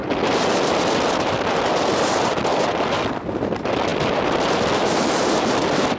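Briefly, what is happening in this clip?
Wind rushing over the camera microphone.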